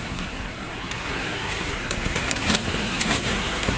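Steady rumble and road noise of a moving vehicle heard from its passenger seat, with a short run of rattling clicks about two and a half to three and a half seconds in.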